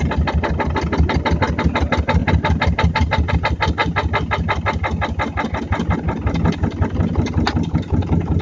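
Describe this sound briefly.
Brastemp 15 kg top-load washing machine spinning its basket, with a steady mechanical hum.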